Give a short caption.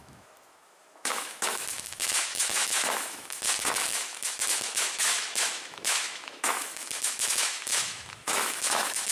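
Weco Gold Stars 19-shot firework battery (11 mm comets) firing in quick succession.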